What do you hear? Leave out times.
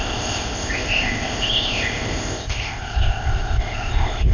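Birds chirping over a steady background hiss. In the last part a quick run of sharp clicks joins in.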